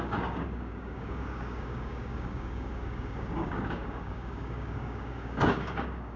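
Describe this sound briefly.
Hitachi crawler excavator working its way down off a lowboy trailer under a steady engine and traffic rumble, with a few sharp metal clanks; the loudest comes late on.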